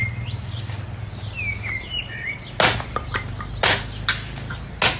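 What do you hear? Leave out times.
Axe splitting firewood into kindling on a stump chopping block.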